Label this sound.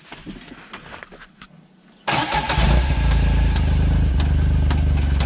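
utility vehicle engine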